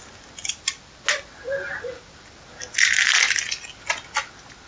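Wrapper on a sealed stack of game cards being handled and torn open: a few sharp clicks, then a burst of crinkling about three seconds in.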